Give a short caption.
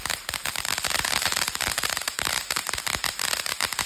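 Ground fountain firework spraying sparks.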